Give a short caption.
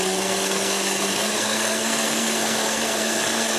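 High-speed countertop blender: a click as the jug goes onto the base.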